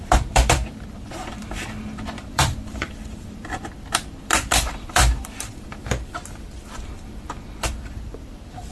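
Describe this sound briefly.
Irregular sharp plastic clicks and snaps from a Dell Inspiron 15 3573 laptop keyboard being pried out: a pry tool pushes in its retaining latches and the keyboard pops free of the palmrest. The clicks come singly and in quick clusters, with quieter stretches between.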